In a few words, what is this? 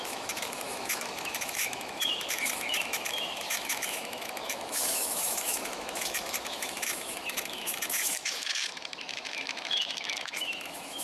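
ambient noise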